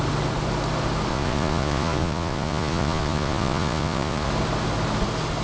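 Vintage ILG box fan running: a steady rush of air from the blades over a low motor hum.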